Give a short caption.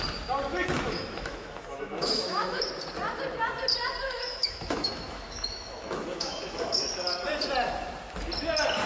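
Live basketball game sound in an echoing sports hall: a basketball bouncing on the wooden court, short high squeaks of sneakers on the floor, and players' voices calling out.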